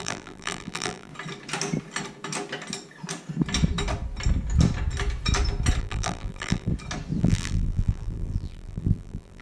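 Hydraulic floor jack being pumped, its pump and handle clicking about three times a second, with heavier thuds and handling rumble in the second half.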